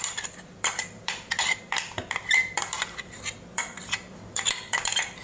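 Metal spoon scraping and clinking inside a stainless steel mixer-grinder jar, scooping thick ground mint-coriander paste out into a steel bowl: irregular sharp clinks and scrapes, several a second.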